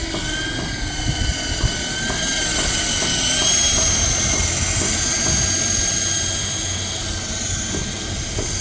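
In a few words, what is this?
RC helicopter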